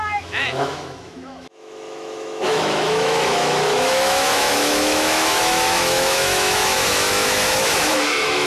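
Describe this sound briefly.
Dodge Charger's V8 run at full throttle on a chassis dyno.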